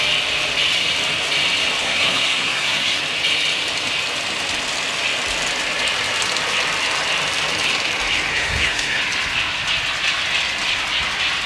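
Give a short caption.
TT-scale model steam trains with coaches running on the layout's track: a steady rushing hiss of running sound with fine rapid ticking.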